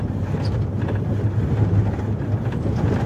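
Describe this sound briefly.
Volvo FH 440 plow truck's diesel engine running steadily, heard from inside the cab, under rumbling tyre and plow noise from the snowy road.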